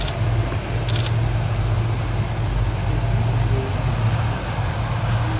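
Steady drone of a Lockheed C-130H Hercules's four Allison T56 turboprop engines as it taxis past. Two short clicks, about a second apart, sound near the start.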